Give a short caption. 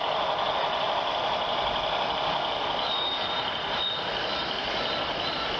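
Steady loud din of a busy exhibition hall as model trains roll past on the layout's tracks.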